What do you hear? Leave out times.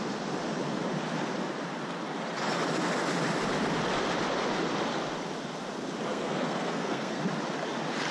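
Shallow ocean surf washing and breaking close by, swelling and easing.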